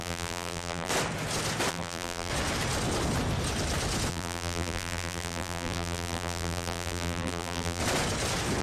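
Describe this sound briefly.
Loud, dense, continuous machine-gun fire.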